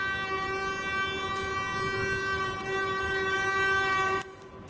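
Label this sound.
train horn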